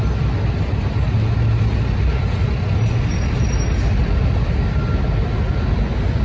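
Steady low rumble of road traffic and vehicle engines near the railroad crossing.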